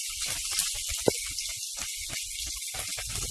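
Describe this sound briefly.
Ginger-garlic paste sizzling as it fries in hot oil in a stainless steel kadai.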